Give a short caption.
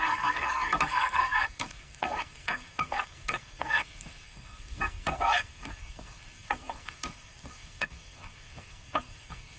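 Minced garlic sizzling in hot oil in a frying pan, stirred with a metal spatula that scrapes and taps against the pan many times.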